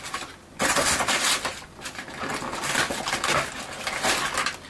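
Cardboard door of a jewellery advent calendar being pulled and torn open, then crackling cardboard and packaging being handled. The loudest burst of tearing comes about half a second in and lasts about a second.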